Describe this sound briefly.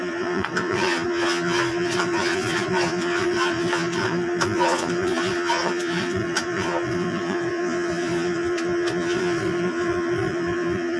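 A steady mechanical hum at one fixed pitch.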